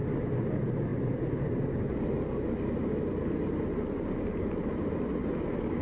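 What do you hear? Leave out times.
Heavy engines of the L-CAT landing catamaran running steadily while its bow ramp is raised.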